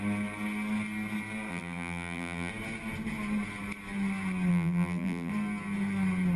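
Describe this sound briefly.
In-cabin sound of a Honda Civic Si race car's four-cylinder engine.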